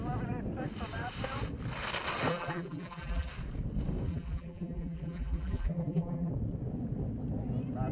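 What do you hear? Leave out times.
Wind buffeting the microphone, with the hiss and scrape of ski edges carving on firm snow as slalom racers pass close by. Three louder hissing passes stand out.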